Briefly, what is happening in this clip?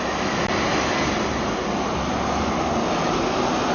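MTR metro trains running on an elevated track: a steady rumble and rush of steel wheels on the rails.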